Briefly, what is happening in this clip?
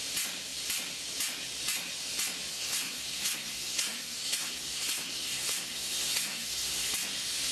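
Vacuum hissing through the pulp press as excess sodium hydroxide lye is drawn out of the pressed alkali cellulose.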